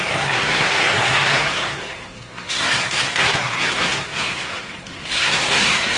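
Shredded paper packing and bubble wrap rustling and crinkling as hands dig through a cardboard box, in three bouts.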